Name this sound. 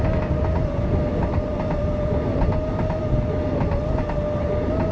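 drone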